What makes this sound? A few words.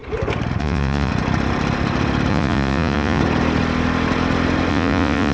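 lawnmower engine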